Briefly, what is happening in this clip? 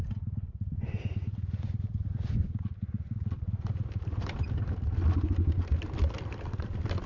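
Pit bike's small single-cylinder engine running under changing throttle on a rough dirt trail, with wind noise and rattling over the bumps.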